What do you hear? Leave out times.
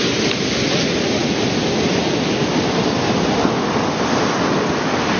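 Ocean surf breaking and washing on a beach, a steady rushing noise.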